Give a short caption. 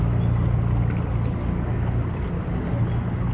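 Steady low motor hum of a small sightseeing canal boat, over the wash of flowing canal water.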